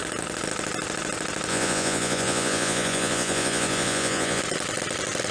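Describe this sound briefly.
MUSA F1 2.7cc miniature single-cylinder gasoline model engine running with a rapid, even firing rhythm.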